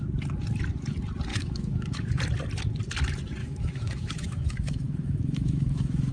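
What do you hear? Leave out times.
Bare hands scooping and squeezing wet mud and muddy water in a waterlogged hole: irregular squelches, small splashes and drips, over a steady low rumble.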